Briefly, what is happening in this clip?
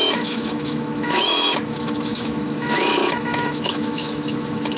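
Juki sewing machine running, stitching along the edge of a layered fabric pouch with a steady motor whine.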